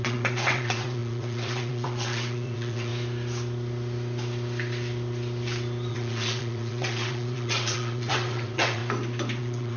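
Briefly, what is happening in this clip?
Scattered light metallic clicks and taps as a large outside micrometer is fitted and adjusted on a steel lathe workpiece, over a steady low machine hum.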